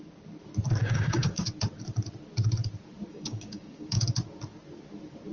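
Computer keyboard typing: short bursts of soft keystrokes with pauses between them, sparser in the last couple of seconds.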